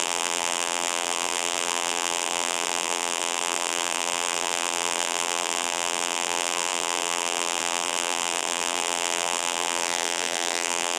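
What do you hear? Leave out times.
Mountain creek rushing and cascading over granite boulders in a steady, loud whitewater roar.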